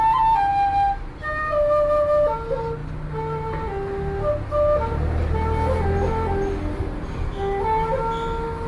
Beitou Hot Springs Museum, Taipei City - flute